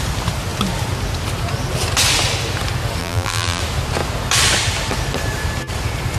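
Steady low rumble with three short hissing swishes, about a second apart, and a few sharp clicks.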